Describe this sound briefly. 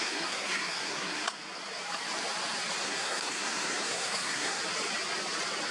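Steady outdoor background hiss.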